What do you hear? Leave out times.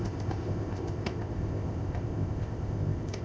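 Computer keyboard typing: sparse key taps and clicks as a file name is entered.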